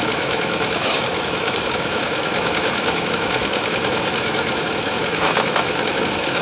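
A steady machine hum runs throughout. A single sharp click comes about half a second in, and there are faint scratches from a marker tip starting to write near the end.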